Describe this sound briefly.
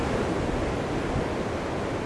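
Surf breaking and washing up a sandy beach, mixed with wind buffeting the camera's microphone: a steady rushing noise with gusty low rumbles.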